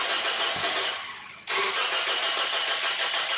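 A four-cylinder car engine being cranked by its starter in two goes, a short one and then a longer one, without catching. It cranks but won't start because the injectors are getting no pulse.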